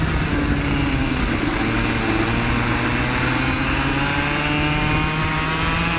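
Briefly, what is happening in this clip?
Cadet racing kart engine heard from on board at racing speed.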